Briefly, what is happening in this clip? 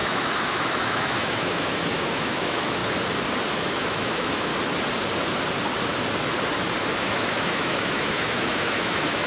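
Steady hiss of rushing water, with its tone shifting abruptly a few times.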